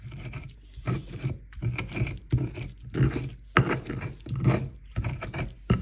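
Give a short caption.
Stone pestle grinding and crushing wet green-chilli and tomato paste in a stone mortar (cobek and ulekan).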